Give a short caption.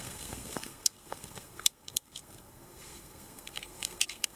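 Single-action .45 Colt revolver being loaded with blank rounds.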